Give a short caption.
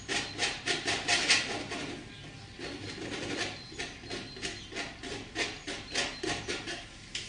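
Painting knife dabbing and dragging white oil paint on a stretched cotton canvas.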